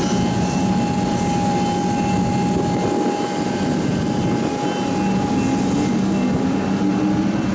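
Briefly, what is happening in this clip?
Electric suburban train pulling out of a station.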